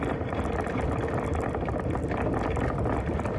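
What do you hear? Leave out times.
Shopping cart rattling steadily as it is pushed along the road, a loud, unbroken clatter of its wheels and frame.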